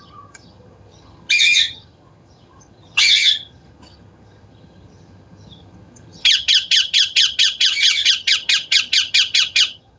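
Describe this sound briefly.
Green parakeets screeching.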